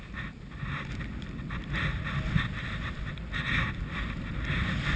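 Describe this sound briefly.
Skis hissing and swooshing through deep powder snow with wind buffeting the microphone, swelling and fading with the turns.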